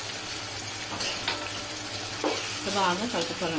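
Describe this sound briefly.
Onion-and-sauce gravy sizzling and bubbling in a nonstick kadai while a wooden spatula stirs and scrapes the pan, as fried vegetable Manchurian balls are tossed through the sauce.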